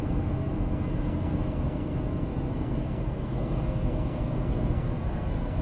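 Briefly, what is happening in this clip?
Cabin noise inside a Toei city bus on the move: a steady engine and road rumble, with a faint whine that slowly shifts in pitch.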